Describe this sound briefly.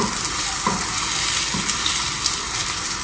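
Bread slices frying in butter in a nonstick pan: a steady light sizzle. A metal spatula and fork click and scrape against the pan a handful of times as the slices are turned and pressed.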